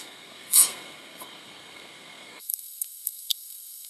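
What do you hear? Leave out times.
Thick slime pressed and poked with the fingers, its air pockets bursting in scattered sharp pops and clicks with quiet between them.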